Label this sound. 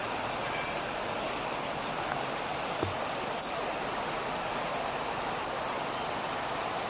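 background noise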